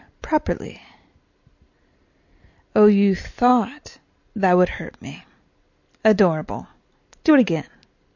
Speech > Solo speech
Character Voice Pack: Smooth-Talking Villain (slick / smug / charming but dangerous)
A slick, sinister voice pack for a charismatic villain. Ideal for cutscenes, audio dramas, or antagonists with flair. 1. Greeting / Introduction “Ahh… you finally made it. I was beginning to think fear had better manners than you.” 2. Idle / Casual Line “Patience, darling. Great catastrophes take time to prepare properly.” 3. Mocking / Taunting “Oh, you thought that would hurt me? Adorable. Do it again—I could use a laugh.” 4. Annoyed / Cold “Tread lightly. I only smile before the screaming starts.” 5. Command / Threat “Leave the room. And if you value your fingers, don’t touch a thing on your way out.” 6. Victory / Satisfied “It’s done. All the little pieces fell exactly where I placed them. You were never playing the game. You were the game.”
voiceover, darkdialogue, script, smoothoperator, villainvoice